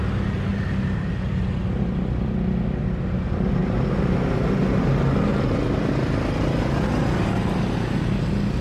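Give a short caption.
Boeing 787-8 airliner's jet engines running steadily as it lands and rolls out on the runway, a loud, even noise with a low hum underneath.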